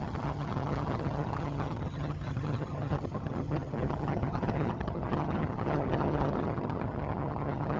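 Wind rushing over the microphone of a moving motorcycle, with the motorcycle's engine and road noise rumbling underneath.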